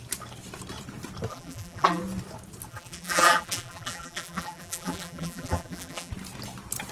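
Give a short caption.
Dog eating food from a stainless steel bowl.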